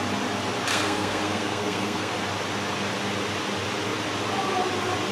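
Steady background hiss with a faint low hum, broken by a single sharp click about half a second in.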